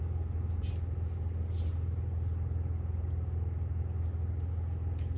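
Steady low hum of running machinery, even and unchanging, with a few faint light clicks scattered through it.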